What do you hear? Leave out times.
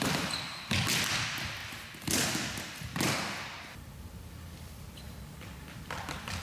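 Floorball stick and plastic ball: repeated irregular clicks and knocks as the blade handles and strikes the ball, with the ball hitting the goal and boards, and a few short high squeaks between the hits.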